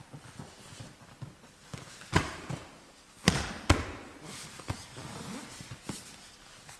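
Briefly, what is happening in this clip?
Two grapplers scrambling on foam mats at full speed: bodies and limbs knock and thump onto the mat amid rustling of clothing.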